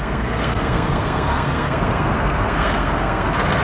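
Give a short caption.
Car driving at highway speed, heard from inside the cabin: a loud, steady mix of engine, tyre and wind noise with a deep rumble underneath.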